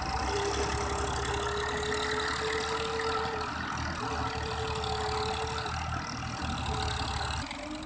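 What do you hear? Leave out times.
Massey Ferguson 240 tractor's three-cylinder diesel engine running as it drags a rear blade of sandy soil, its pitch and loudness rising and falling.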